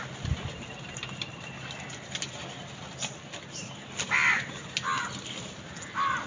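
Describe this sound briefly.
A flock of house crows feeding and calling.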